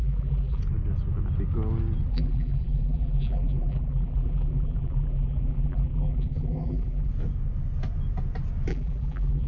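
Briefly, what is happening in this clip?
Steady low rumble of a coach bus engine heard from inside the passenger cabin, with faint passenger voices now and then.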